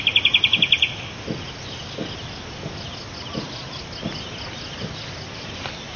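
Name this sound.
rooster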